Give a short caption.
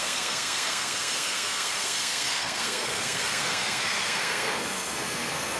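F/A-18 Super Hornet twin turbofan jet engines running on a carrier flight deck.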